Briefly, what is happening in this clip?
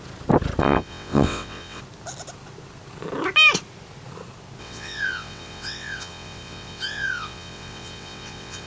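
Young Bengal kittens mewing for their mother.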